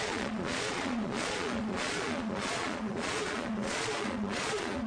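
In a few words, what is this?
motorcycle engine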